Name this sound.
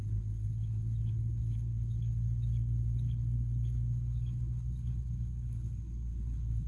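rumble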